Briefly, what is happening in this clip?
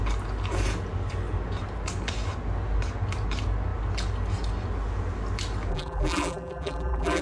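A person eating instant rice noodles in broth: irregular short slurps and chewing sounds, with a few louder slurps, over a steady low hum.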